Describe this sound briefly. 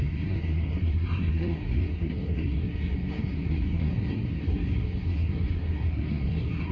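Covered hopper cars of a freight grain train rolling past: a steady, even rumble of steel wheels on the rails. A few brief high squeaks are heard over it.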